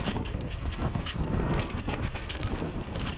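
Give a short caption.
Mountain bike descending a dirt forest trail at speed: tyres rolling over loose loam and roots with constant rattling and frequent sharp knocks from the bike, under a steady rush of wind on the microphone.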